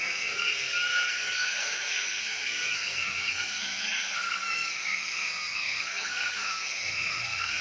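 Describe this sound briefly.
Handheld electric power tool with a round pad worked over a burnished-cement wall finish, its motor whine steady in level but wavering up and down in pitch throughout.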